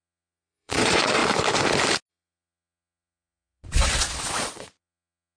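A tomato being cut into wedges on a wooden cutting board: two separate bursts of wet slicing sound. The first comes about half a second in and lasts just over a second; the second, about three and a half seconds in, is shorter and starts with a low thud.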